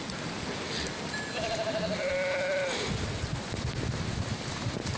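A sheep in a grazing flock bleats faintly once, a drawn-out call that falls slightly in pitch, about two seconds in. Otherwise it is near quiet, with a few soft clicks.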